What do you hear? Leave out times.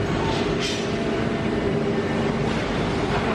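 Heavy industrial machinery running steadily: a loud hum with steady tones over a rumbling clatter.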